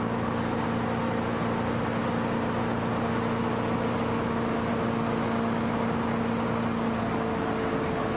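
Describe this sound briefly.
Jet boat engine running hard under way, a steady droning note over a loud rush of wind and water.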